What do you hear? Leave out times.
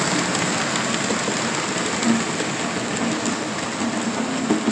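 N scale model train, an FL9 locomotive with passenger cars, running along the layout track: a steady hiss and rumble of small wheels and motor that fades gradually as the train moves away.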